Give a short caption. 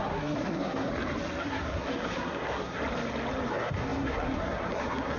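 Motor of a homemade plastic-bottle RC boat running as the boat speeds across the water, a steady hum that wavers up and down in pitch.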